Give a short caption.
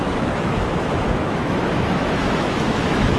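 Rushing whitewater of river rapids, a loud, steady hiss of moving water.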